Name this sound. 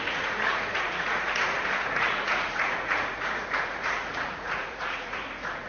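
applause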